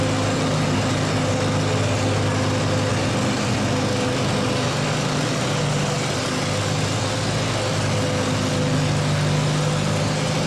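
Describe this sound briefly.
Allis-Chalmers row-crop tractor engine idling steadily while hitched to the pulling sled, not yet under load.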